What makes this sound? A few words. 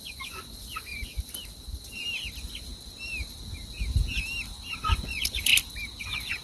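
chicken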